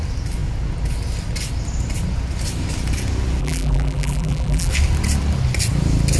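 A macaque drinking from a puddle at a water tap: a string of short, irregular wet clicks and slurps, over a steady low rumble.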